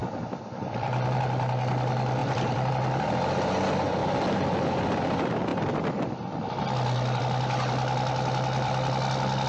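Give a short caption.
Diesel truck engine running hard under heavy throttle, dumping excess fuel to roll coal. Its steady drone drops away briefly a few times and climbs back up in pitch as the throttle comes back on.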